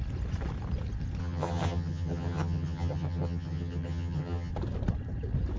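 Steady low rumble aboard a fishing boat on the sea, with a few faint clicks and knocks.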